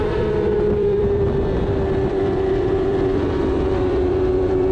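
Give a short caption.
Sport motorcycle engine running hard at high revs.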